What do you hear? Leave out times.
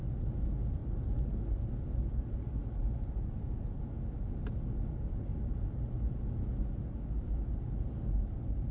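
Steady low rumble of a car driving along a road, engine and tyre noise heard from inside the cabin.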